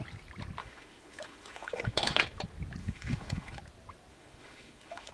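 Shallow river water splashing and sloshing as hands reach into it to pick up snails, loudest and busiest for a second or two in the middle, with a few light clicks.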